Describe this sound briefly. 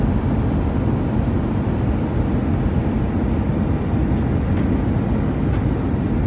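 Steady cabin noise of an Airbus A319 airliner on approach, heard from the front row: a low, even rush of air and engine hum that does not change in level.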